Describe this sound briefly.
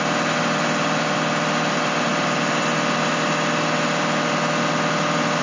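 Ship's engine-room machinery running steadily: a continuous drone with several steady tones in it that does not change.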